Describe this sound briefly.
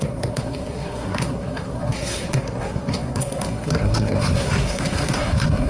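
Scattered small clicks and taps as a screwdriver and crimped cable lugs are handled at the terminals of a plastic circuit breaker, with a faint steady hum underneath.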